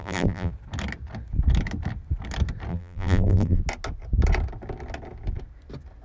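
A hand ratchet clicking in irregular runs, with knocks and handling noise, as the nuts holding a taillight housing are run onto the housing's studs.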